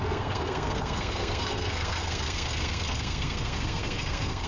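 Mine-train roller coaster running along its track, heard from the front car: a loud, steady rumble of wheels on rails.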